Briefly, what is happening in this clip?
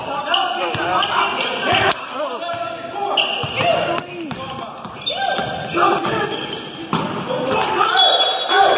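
Basketball game sounds in a gym with echo: voices calling out across the hall and a basketball bouncing on the hardwood court.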